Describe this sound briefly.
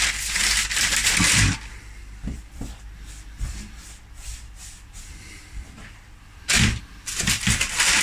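Rustling and crinkling as hands shape balls of bread dough and handle them on greaseproof paper. It comes in two spells.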